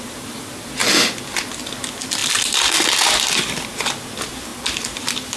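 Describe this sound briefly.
Plastic wrappers of 2020 Panini Select Baseball trading-card packs being torn open and crinkled by hand.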